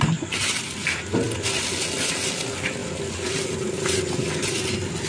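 Steady hiss of a pot of meatball broth simmering on the cart's burner, with a few light knocks of a metal strainer ladle against the pot near the start.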